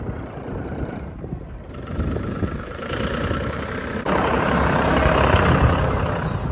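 Farm tractor's diesel engine running steadily under a low rumble. A louder rushing noise rises over it for a couple of seconds past the middle.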